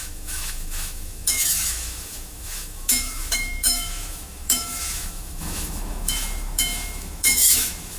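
Metal spoon stirring and scraping dry thin poha (flattened rice) around a stainless-steel kadhai, the flakes rustling as they are tossed in the tempering. About five sharp clinks of the spoon against the pan ring briefly.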